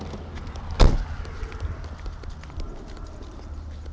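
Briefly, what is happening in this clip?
Handling noise of a phone held close to the face: scattered small clicks and rubbing over a low rumble.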